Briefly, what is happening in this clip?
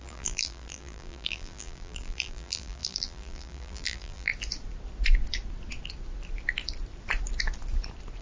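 A tabby cat eating wet cat food with egg yolk from a glass plate.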